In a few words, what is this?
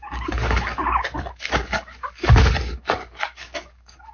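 guinea pig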